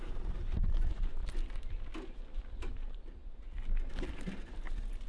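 An old bicycle carrying a wooden fish box rattling and knocking as it is ridden up, stopped and wheeled, with several separate clacks over a steady low rumble.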